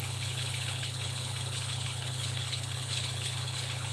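Steady low hum, as from a small motor or appliance, with a faint hiss over it and no change in level.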